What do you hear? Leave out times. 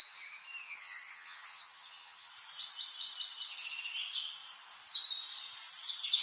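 Birds calling and singing: high chirps and fast trills that come in several bouts.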